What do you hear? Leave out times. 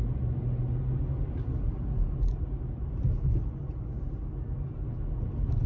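Car driving at town speed, heard from inside the cabin.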